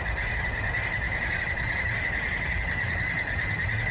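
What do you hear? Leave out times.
Spinning reel being cranked to retrieve a lure.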